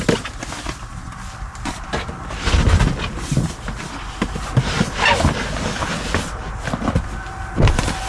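Camping gear being moved around in an SUV's cargo area: scattered knocks and thumps of items set down and shifted, with rustling in between. The loudest thump comes about seven and a half seconds in.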